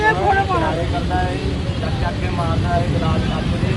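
Talking voices, loudest in the first second and then quieter and broken, over a steady low rumble of road traffic.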